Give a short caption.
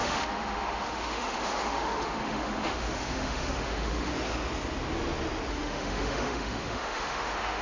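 Street traffic noise: a steady low rumble of vehicles.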